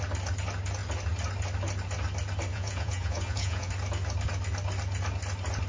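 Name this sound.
clock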